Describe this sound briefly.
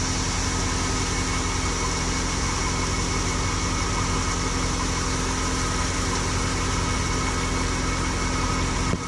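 Fiat 640 tractor's diesel engine running steadily under load, driving a Dogar wheat thresher as wheat sheaves are fed in: a continuous drone of engine and threshing drum.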